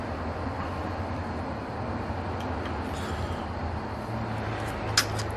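Steady low hum and hiss of room background noise, with a single sharp click about five seconds in.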